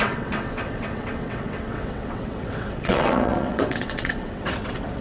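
Lid of a top-loading washing machine shut with a single loud thump a little past halfway, followed by a run of quick ratcheting clicks from the cycle selector dial being turned.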